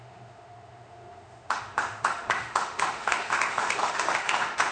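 Hands clapping close to the microphone in a quick, even rhythm of about four claps a second, starting about one and a half seconds in after a quiet stretch with a faint steady hum.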